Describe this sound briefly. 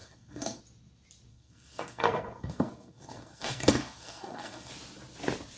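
A cardboard shipping box being opened by hand: tape cut and flaps pulled apart.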